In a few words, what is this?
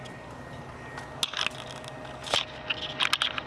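vehicle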